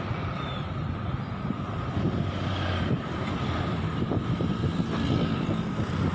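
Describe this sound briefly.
Roadside street traffic in a slow jam: cars, minibuses, trucks and many motorcycle engines running and passing close by. A thin steady whine sits under the traffic noise.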